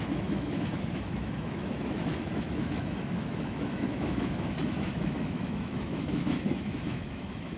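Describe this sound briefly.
Freight train cars rolling past.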